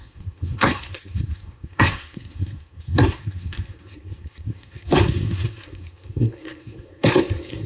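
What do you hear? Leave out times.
Firewood being chopped.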